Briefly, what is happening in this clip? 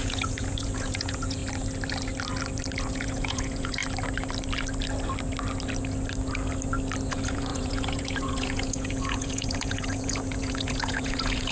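Water noise in a medaka biotope tub.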